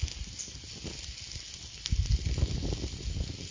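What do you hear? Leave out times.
Birch-log bonfire crackling and hissing over glowing embers.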